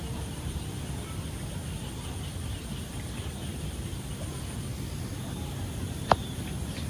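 Steady low rumble, with one sharp click about two-thirds of the way through.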